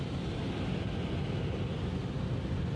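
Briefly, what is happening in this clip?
Car wash blower dryers starting up: several motors spin up with rising whines.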